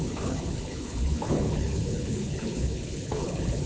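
Steady machinery noise in a paper-converting workshop: a continuous high hiss over a low rumble, with a few brief swells.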